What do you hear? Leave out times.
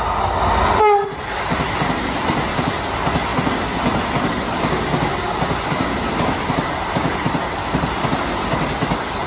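Electric express train passing at speed.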